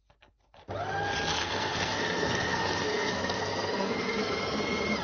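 Fellowes M-8C paper shredder starting up as a sheet of paper is fed in, after a few short rustles. Its motor runs steadily with a whine while the cutters shred the sheet for about four and a half seconds, then winds down and stops.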